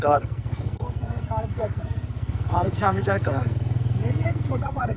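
A small motorcycle engine running with a steady, fast low pulse. It gets louder between about two and a half and four and a half seconds in, then eases back.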